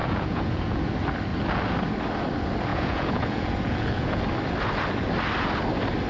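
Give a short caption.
Yamaha XT250's single-cylinder engine running under way at a steady pace, with wind noise over the microphone.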